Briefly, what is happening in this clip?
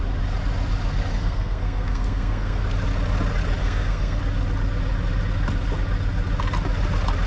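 Scania S770's V8 diesel engine running steadily under load as the 64-tonne truck tries to pull itself out of snow.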